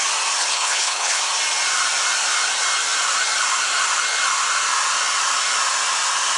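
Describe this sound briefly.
Hand-held electric hair dryer running steadily, a constant rush of blown air with a faint steady whine, as it dries a squirrel's fur.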